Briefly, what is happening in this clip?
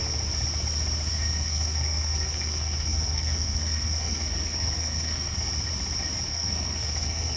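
Night chorus of crickets: a faint, steady high-pitched chirring, with a low hum under it for much of the time.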